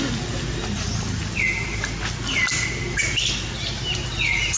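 Three short, high whistled animal calls, each dropping in pitch and then held for a moment, with a few light clicks between them over a low steady hum. Near the end a loud burst of rustling and crackling begins.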